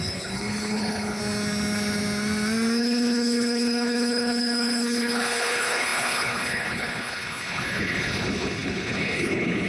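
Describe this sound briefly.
Electric motor and propeller of a foam RC model plane at full throttle for a hand launch.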